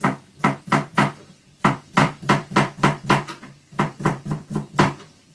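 Knife slicing a cucumber on a chopping board: a regular run of chops, about three a second, broken by a couple of short pauses.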